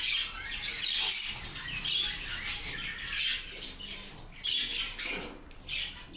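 Small pet parrots squawking and chirping: a string of short, high-pitched calls, about one or two a second.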